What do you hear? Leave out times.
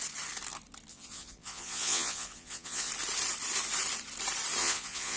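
A cardboard watch box being opened and handled, with a few light knocks.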